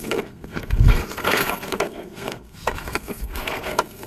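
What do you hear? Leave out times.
Footsteps crunching and crackling through dry grass and brush, with dry stalks rustling and scraping, in an irregular, uneven rhythm.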